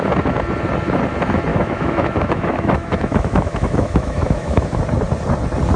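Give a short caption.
Speedboat underway at speed: its engine running with a steady drone and faint whine, the hull rushing over the water, and wind buffeting the microphone.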